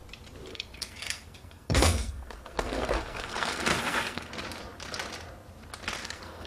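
Thin plastic packaging bag crinkling and rustling as it is handled and pulled off a boxed network appliance, with a single thump about one and a half seconds in.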